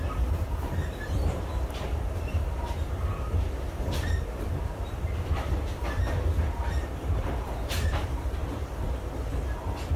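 Ride noise inside a moving passenger train coach hauled by a PNR CC300 diesel-hydraulic locomotive: a steady heavy low rumble of the running train, with occasional sharp clicks and knocks, the loudest about four and seven and a half seconds in.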